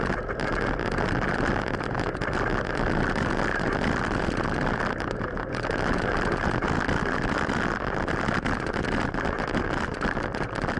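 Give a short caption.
Steady rushing noise of riding a bicycle: wind buffeting an action camera's microphone mixed with road and tyre noise.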